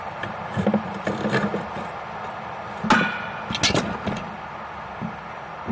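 Knocks and clatter of sewer inspection camera gear being handled. A few light knocks come about a second in, then two sharp, loud knocks about three and four seconds in, over a steady hum.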